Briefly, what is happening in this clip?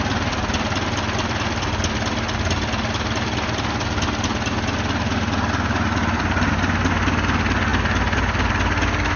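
Engine of an original, unrestored 1927 Clydesdale truck idling steadily, running for the first time after being got going that day.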